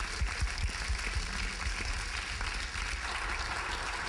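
Audience applauding, an even, sustained clapping that holds steady throughout.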